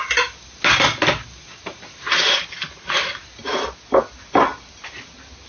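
Metal spoon and dishes clinking and knocking against a metal künefe plate, with soft scraping between the strikes, as butter is spread in the plate.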